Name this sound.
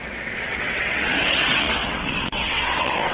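traffic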